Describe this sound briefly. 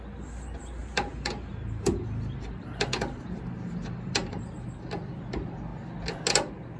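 Ratcheting spanner clicking in short strokes as a nut is worked tight on the Land Rover's windscreen wiper spindle.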